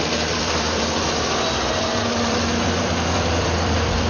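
Hydraulic excavator's engine running steadily with a deep, even hum as the machine digs mud out of floodwater.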